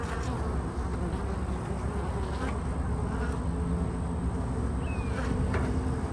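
Honeybees buzzing faintly as they fly in and out of the hive entrance, their pitch wavering as they pass. Foragers are carrying pollen in, a sign that the colony is rearing brood.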